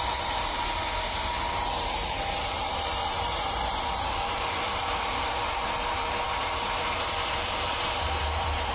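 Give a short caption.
Handheld hair dryer running steadily: a constant rush of blown air with a steady motor hum, drying a wet cat's fur.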